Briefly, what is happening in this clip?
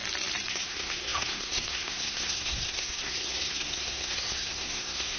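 Sliced onions sizzling and crackling in hot oil in a kadai, stirred with a steel spatula.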